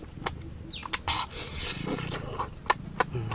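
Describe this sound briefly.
Person eating cooked octopus with exaggerated mouth noises.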